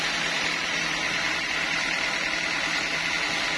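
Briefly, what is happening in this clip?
Band sawmill running steadily as its blade cuts lengthwise through a teak log.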